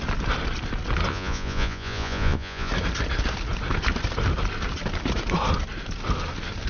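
A YT Jeffsy enduro mountain bike descending a rough trail at race speed: a steady clatter of chain, frame and suspension knocking over roots and bumps, with tyre noise and wind rumble on the helmet camera's microphone.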